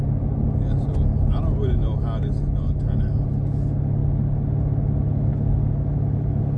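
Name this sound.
car engine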